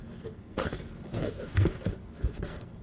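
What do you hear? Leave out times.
Plastic packing material in a cardboard box rustling and crinkling as it is handled and pulled out, with scattered clicks and crackles.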